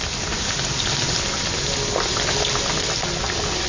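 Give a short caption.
Squares of sopapilla dough deep-frying in hot oil in a stainless steel skillet: a steady bubbling sizzle with scattered small crackles.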